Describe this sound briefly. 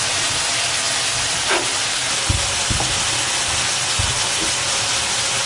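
Diced chicken breast and mutton tail fat sizzling steadily in a frying pan, with a few scattered soft knocks.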